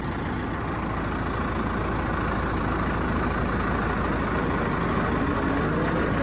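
Farm tractor's diesel engine running steadily under way along a road, heard from on board the tractor, gradually growing louder.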